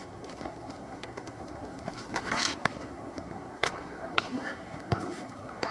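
A soccer ball being kicked and played on asphalt: scattered sharp knocks about a second apart, with a brief scuffing burst a little before the middle.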